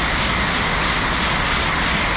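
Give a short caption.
Tokaido Shinkansen N700-series bullet train passing through the station at full speed without stopping.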